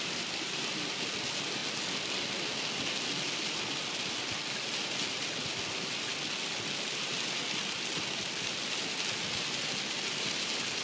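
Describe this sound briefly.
Heavy rain beating on a moving car's windshield and body, heard from inside the cabin as a steady hiss that builds slightly over time.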